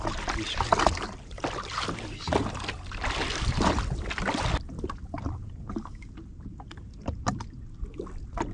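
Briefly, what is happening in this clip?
Small waves lapping and slapping against the hull of a drifting jet ski, with a low rumble and scattered knocks and clicks.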